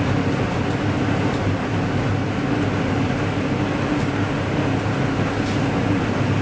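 Upgraded 1985 KONE inclined elevator car travelling along its sloped shaft: a steady low rumble and hum from inside the moving car, with a few faint ticks.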